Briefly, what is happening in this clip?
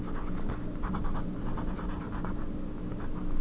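Sailor 1911 fountain pen with a zoom nib scratching across notebook paper as a line of words is written, the strokes coming in short bursts with small pauses between words. A faint steady low hum sits underneath.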